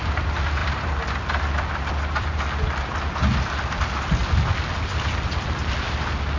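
Steady rain falling on the street: an even hiss full of small, quick drop ticks, over a low steady rumble.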